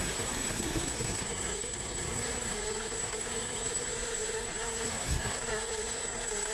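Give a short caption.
EMAX 250 quadcopter's four EMAX MT1806 2280KV brushless motors spinning 5040 propellers: a loud, steady buzzing whine in low flight.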